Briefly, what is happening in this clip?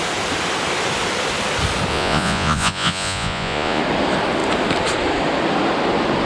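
A steady rush of noise with no clear tones.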